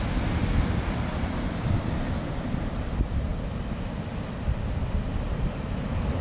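Heavy sea surf breaking and churning over rocks, with gusty wind buffeting the microphone; the rush eases in the middle and swells again near the end.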